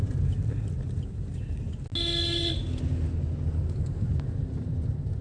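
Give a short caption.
Steady low road and engine rumble inside a moving car's cabin.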